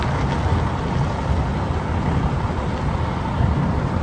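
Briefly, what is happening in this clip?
Steady low rumble of a car engine running at low speed while it manoeuvres a box trailer.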